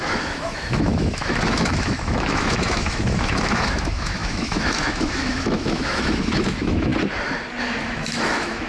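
Wind buffeting the microphone while a downhill mountain bike rattles and knocks over rough trail at speed.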